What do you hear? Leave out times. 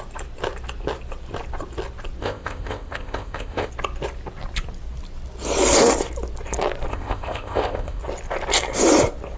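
Close-miked chewing of cold abalone mulhoe, a run of small wet crunches and clicks as the abalone and noodles are bitten.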